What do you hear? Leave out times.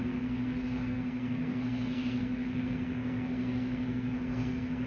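A steady mechanical hum with a faint regular pulsing beneath it.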